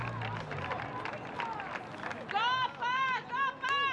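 Excited voices shouting and cheering at a soccer goal celebration. Mixed chatter gives way, about two and a half seconds in, to several loud, high-pitched yells in quick succession.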